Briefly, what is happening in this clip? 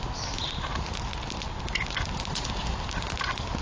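Wood campfire crackling, with sharp pops scattered throughout.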